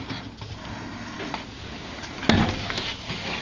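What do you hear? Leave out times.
Bulldogs romping in a yard: scattered scuffs, patters and light knocks.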